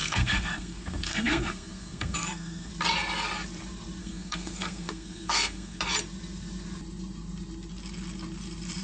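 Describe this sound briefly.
Food sizzling in a pan, with a utensil stirring, scraping and clicking against it in short bursts. A steady low hum runs underneath.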